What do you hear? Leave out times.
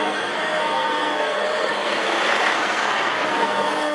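Cat M316D wheeled excavator running with a steady hum from its engine and hydraulics while its tree-shear head cuts through a tree trunk.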